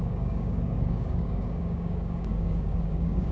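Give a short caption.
Scania N230UD double-decker bus's five-cylinder diesel engine heard from the upper deck while driving, a heavy low rumble whose note rises and falls with the revs and gear changes.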